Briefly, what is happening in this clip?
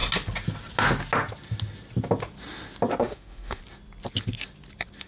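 Irregular plastic clicks, knocks and rattles as a Briggs & Stratton push-to-prime carburetor is handled and taken apart by hand, its red rubber primer bulb being worked out of the plastic carb body. The clatter comes in bunches.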